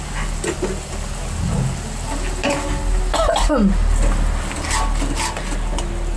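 Long metal spatula scraping and clinking against a steel wok while stirring a sizzling chilli spice sauce, the strokes loudest about halfway through.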